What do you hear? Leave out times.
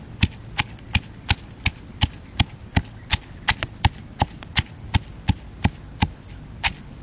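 Stone pestle pounding red chillies and garlic in a stone mortar.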